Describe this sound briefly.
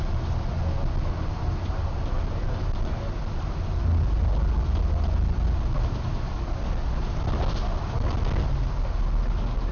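Non-air-conditioned double-decker bus under way, its diesel engine giving a steady low rumble under a continuous haze of road noise from the wet carriageway in heavy rain.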